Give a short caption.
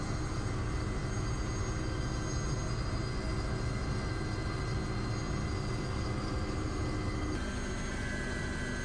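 Steady drone of firefighting aircraft engines heard from inside the cabin, with several steady tones in it.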